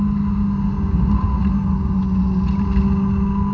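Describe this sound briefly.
2006 Honda S2000's four-cylinder engine, on stock exhaust and intake, held at high revs around 6,500 rpm under throttle, heard from inside the cabin. The note sags slightly in pitch as the revs ease from about 6,700 to 6,200 rpm.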